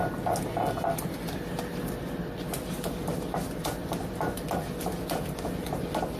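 A spoon stirring a creamy dressing in a bowl, clinking against the bowl's side about twice a second with soft wet scraping in between.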